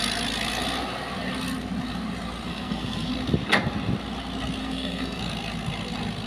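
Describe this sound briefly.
Caterpillar crawler excavator's diesel engine running steadily under hydraulic load as it digs soil and swings it to a dump truck, with the truck's engine idling.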